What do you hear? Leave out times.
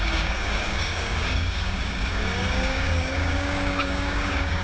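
Ford Falcon sedans drifting: engines revving up and down with tyres squealing and skidding.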